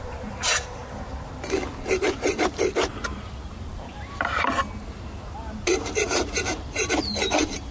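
Short rasping scrapes of baked buns being pried off the inside clay wall of a tandoor. They come in groups of quick strokes, the loudest about four and a half seconds in.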